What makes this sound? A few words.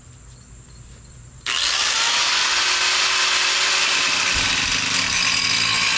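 angle grinder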